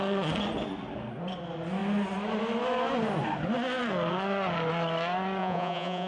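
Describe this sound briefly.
2021 World Rally Car engines (1.6-litre turbocharged four-cylinders) revving hard, rising and falling as the cars brake, change gear and accelerate through a tight section.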